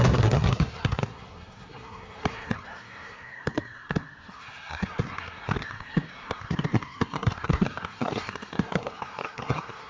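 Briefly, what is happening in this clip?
Mass launch of fireworks rockets: a dense, continuous run of bangs and crackling bursts.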